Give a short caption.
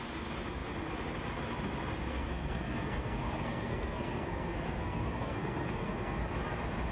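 Steady rumble and hiss of urban traffic with a constant low hum.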